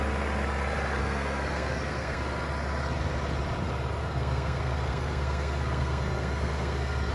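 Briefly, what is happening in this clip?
Kubota M9000 tractor's four-cylinder diesel engine idling steadily.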